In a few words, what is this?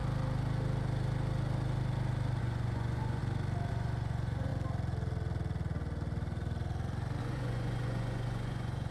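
scooter engine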